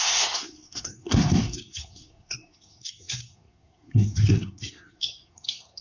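Paper napkin rustling as it is rubbed over the mouth, then dull knocks of a dinner plate and napkin being handled and set down on the table, about a second in and again about three and a half seconds in. Small mouth clicks follow as a glass is drunk from near the end.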